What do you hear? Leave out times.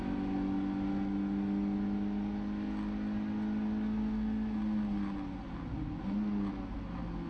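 Toyota MR2 race car's engine heard from inside the cabin at racing speed, held at high revs.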